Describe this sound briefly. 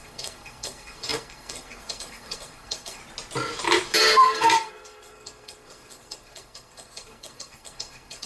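Mechanical cuckoo clock ticking steadily.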